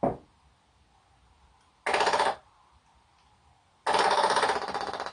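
12-volt electric fuel pump running dry in short bursts: a brief burst of rapid buzzing pulses about one and a half seconds in, then a longer run of under two seconds, with a single thump about a third of half a second in.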